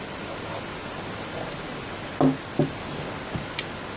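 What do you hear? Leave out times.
A man drinking cider from a glass.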